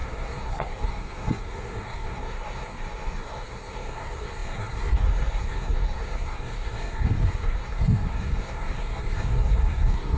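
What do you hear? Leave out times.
Wind buffeting the camera microphone.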